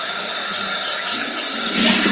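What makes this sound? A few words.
water tap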